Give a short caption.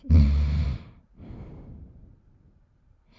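A person snoring.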